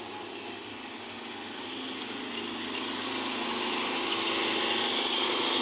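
Toyota ice cream van's engine and tyres approaching and pulling up alongside, starting faint and growing steadily louder.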